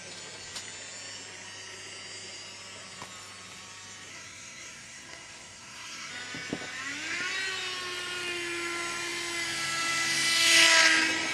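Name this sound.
model train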